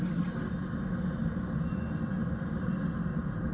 Sound effects > Vehicles
final bus 26
bus, finland, hervanta